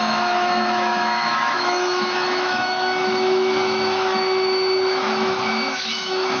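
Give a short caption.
Porter-Cable router running steadily at high speed as its bit cuts chambers into a redwood surfboard stringer. The whine dips slightly in pitch now and then as the bit takes load.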